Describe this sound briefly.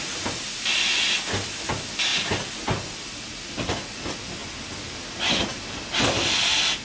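Steam hissing steadily from a dry cleaner's garment press.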